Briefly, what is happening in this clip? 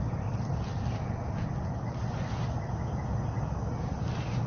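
Outdoor background noise: a steady low rumble.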